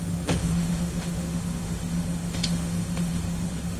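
Steady low hum of a cruise ship cabin, with one sharp click about half a second in and a few faint clicks near the middle.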